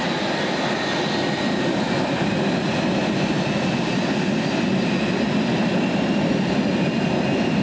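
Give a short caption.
Boeing 727-200's three Pratt & Whitney JT8D turbofans running at taxi power.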